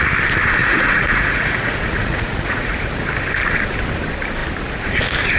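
Water splashing as a barbet dog swims out into a lake; the splashing is loudest at first and fades steadily as the dog paddles away.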